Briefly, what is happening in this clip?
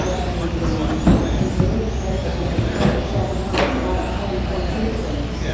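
Electric 1/10-scale RC touring cars driving, their motors giving thin whines that rise and fall, over a steady low hum.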